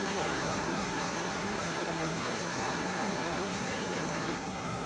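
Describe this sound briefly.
Brazing torch flame hissing steadily as the copper pipe joints of a window AC cooling coil's header are brazed.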